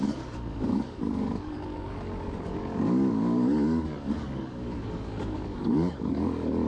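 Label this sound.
motorcycle engine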